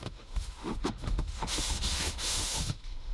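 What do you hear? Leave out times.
Plastic trim panel under a glove box being pushed up into place by hand: several sharp clicks and knocks as its clips push in.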